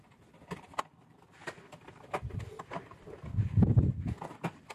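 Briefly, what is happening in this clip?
Irregular clicks, knocks and plastic clatter as a blender's plastic base is handled and its screws are driven with a screwdriver.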